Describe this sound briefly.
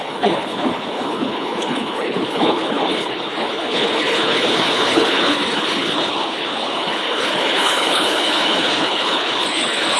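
Railway station sound with a train arriving and running at the platform.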